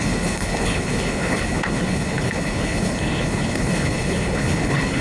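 Rural outdoor ambience: faint bird chirps over a steady low hum, with one sharp click about two seconds in and a few softer clicks.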